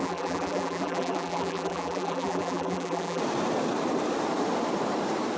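Steady wash of water at the shore, with wind on the microphone.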